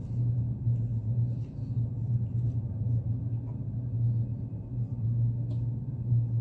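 Steady low hum, with a few faint clicks and taps as a plastic statue arm is worked into its shoulder socket.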